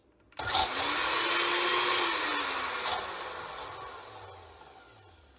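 Countertop blender motor starting up and chopping chunks of cheese-and-mayo sandwich with no liquid in the jar. It starts suddenly just under half a second in and runs loud for about two and a half seconds. It then winds down in falling pitch, fading over the last few seconds.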